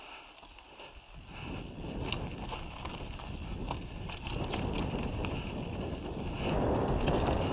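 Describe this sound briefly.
Mountain bike descending a dirt and stony trail: wind noise on the microphone and tyres rolling over the ground, with short rattles and clicks from the bike.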